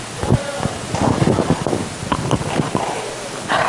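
Clip-on lapel microphone being handled and adjusted. There is a series of sharp clicks and knocks and fabric rustling against the mic, with a softer rustle near the end.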